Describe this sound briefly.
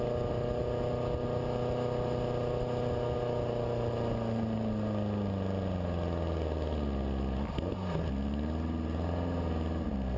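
Dune buggy engine running as it drives over the sand, its pitch rising and falling with the throttle.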